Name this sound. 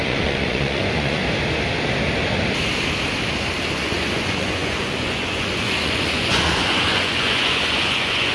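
ocean surf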